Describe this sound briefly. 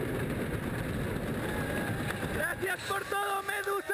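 Wooden roller coaster train running along its track, heard onboard as a loud, continuous rumble and rattle mixed with heavy wind on the microphone, with riders yelling now and then.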